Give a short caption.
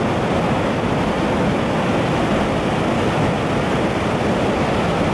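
Dettifoss waterfall: a massive volume of water falling into its canyon, heard as a loud, steady rush with no let-up.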